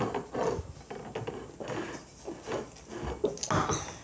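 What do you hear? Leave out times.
Irregular light knocks and clatter of tableware on a wooden table as a child eats and drinks from a plastic cup.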